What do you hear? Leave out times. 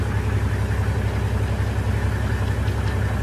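Motor vehicle engine running steadily: an even low hum with a fine rapid pulse that does not change.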